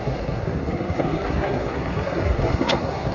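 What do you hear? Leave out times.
Caterpillar hydraulic excavator's diesel engine running steadily as it digs and loads earth into a small dump truck, with a few sharp knocks of the bucket and dirt clods hitting the steel bed.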